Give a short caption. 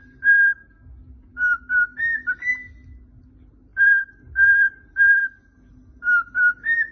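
Cockatiel whistling a tune: clear whistled phrases of a few notes each, some gliding upward, repeated again and again with short pauses between them.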